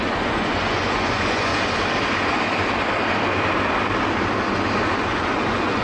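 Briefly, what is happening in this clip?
Aerospatiale AS350B Ecureuil helicopter running on the ground with its main rotor turning.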